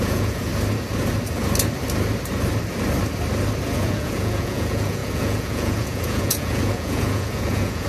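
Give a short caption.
Steady engine and road rumble inside a moving bus cabin, with a few sharp clicks scattered through it.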